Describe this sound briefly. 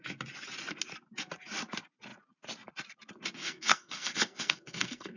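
Plastic Blu-ray case and cardboard slipcover being handled: an irregular run of sharp clicks, taps and scrapes.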